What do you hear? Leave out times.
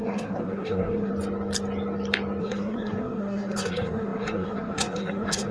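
Eating sounds: chewing, lip smacks and fingers squishing spiced rice, heard as scattered short, sharp clicks. A steady hum runs underneath.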